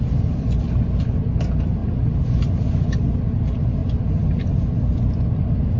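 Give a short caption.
Steady low rumble of a car's idling engine heard from inside the cabin.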